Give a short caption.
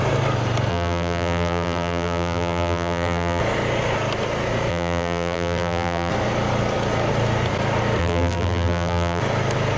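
Honda Rubicon 520 ATV's single-cylinder engine running steadily under way on a dirt trail, with a steady rush of wind and track noise over it.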